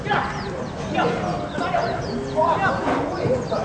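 Football players calling and shouting to each other on the pitch during open play, the calls short, distant and spaced out.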